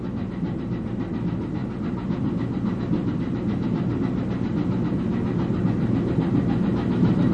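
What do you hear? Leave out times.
A ship's engine running with a steady low drone.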